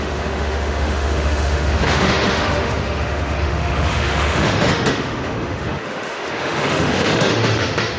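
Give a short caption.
Union Pacific freight train passing a grade crossing.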